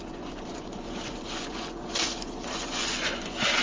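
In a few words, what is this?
food handling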